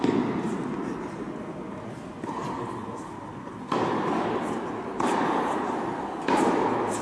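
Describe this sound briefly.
Tennis rally.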